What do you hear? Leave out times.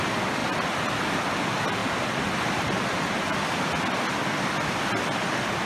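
Fast, choppy river water rushing, a steady, even hiss.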